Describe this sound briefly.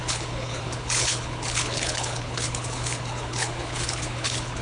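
Irregular light clicks and crinkles from hands working aluminium hair foils and a phone's physical keypad.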